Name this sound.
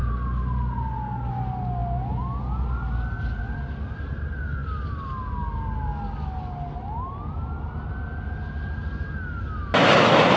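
siren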